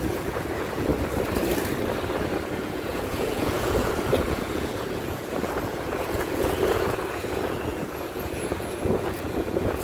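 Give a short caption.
Wind buffeting the microphone and road noise from riding along a street in traffic: a steady rushing noise that swells and eases in gusts.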